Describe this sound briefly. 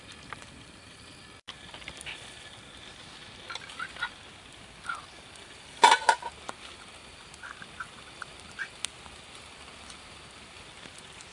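Small twig campfire crackling softly, with scattered sharp clicks and knocks.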